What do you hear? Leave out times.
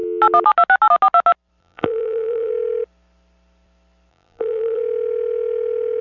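Telephone line sounds.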